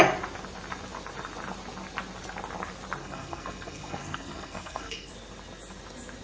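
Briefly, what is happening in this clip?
Pot of tapioca chunks in water at a hard boil: steady bubbling with many small pops.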